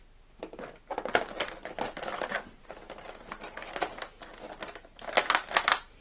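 Clear plastic blister packaging crinkling and crackling as it is handled, with a run of sharper clicks near the end.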